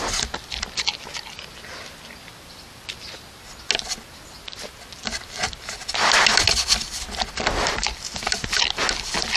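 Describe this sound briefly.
An animal close to a trail camera's microphone, crunching and rustling in irregular bursts with sharp clicks.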